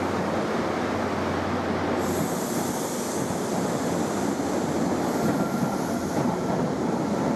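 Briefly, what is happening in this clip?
Passenger train carriages rolling past close by along a station platform: a steady rumble and hiss of wheels on rail.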